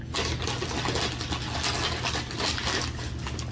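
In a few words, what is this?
plastic bag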